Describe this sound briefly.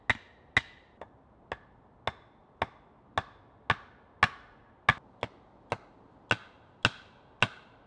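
An axe repeatedly striking the top of an upright wooden stake, driving it into the ground.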